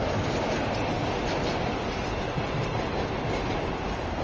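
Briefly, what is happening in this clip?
SEPTA Silverliner V electric multiple-unit train pulling out and accelerating: a whine rising in pitch as it picks up speed, with wheels clicking over the rail joints.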